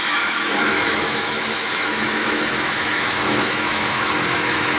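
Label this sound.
power tool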